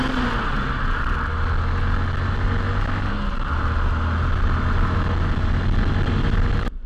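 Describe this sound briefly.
Motorcycle engine running as the bike rides along, under a heavy rush of wind on the helmet-camera microphone.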